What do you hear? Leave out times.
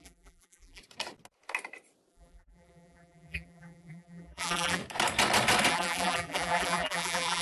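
Miniature plastic toy kitchenware being handled: scattered clicks, taps and light clatter of small plastic dishes and utensils.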